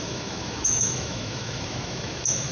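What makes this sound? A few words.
animal chirps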